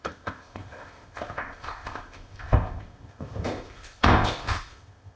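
Kitchen handling noise: small knocks and clicks as a plastic cooking-oil bottle is capped and put down by the stove, with one louder thump about three and a half seconds in.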